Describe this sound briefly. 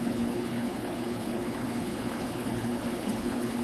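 Vertical lathe running steadily while its tool takes a 2 mm-deep cut in SM50C (1050) steel with the spindle at 50 rpm: a constant machine hum with a steady low drone.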